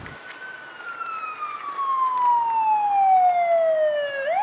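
Fire battalion chief's vehicle siren wailing as it approaches: one long tone falling slowly in pitch, then rising quickly again near the end.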